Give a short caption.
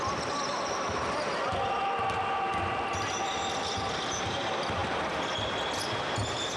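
Basketball bouncing repeatedly on a hardwood court during play, with players' voices calling out in a large hall.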